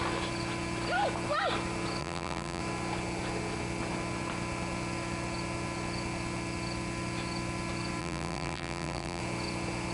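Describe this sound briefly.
Steady electrical hum on the recording throughout.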